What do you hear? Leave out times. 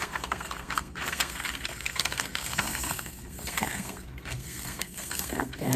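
Wrapping paper being handled, folded and creased around a gift by hand: irregular crinkling rustles and small sharp crackles.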